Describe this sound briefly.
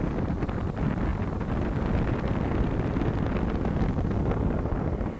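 Wind rushing over the microphone of a moving motorcycle.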